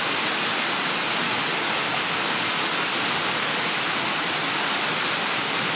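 River water rushing over stones, a steady, unchanging rush.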